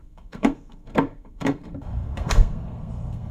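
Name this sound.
rotary tool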